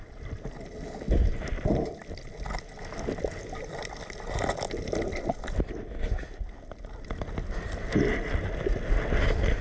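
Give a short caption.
Water gurgling and sloshing close to the microphone, with irregular low thumps and surges.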